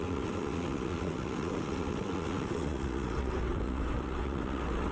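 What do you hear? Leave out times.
Komatsu PC210 hydraulic excavator's diesel engine running steadily under load while it digs and swings soil.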